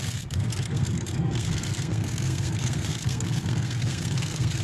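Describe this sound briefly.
Steady low road and engine rumble inside a moving car's cabin, with rain on the car and tyres hissing on the wet road.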